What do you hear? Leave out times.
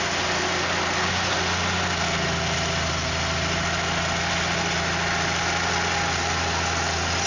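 Diesel engine of heavy earthmoving machinery running steadily as a low drone that rises and falls slightly with the load.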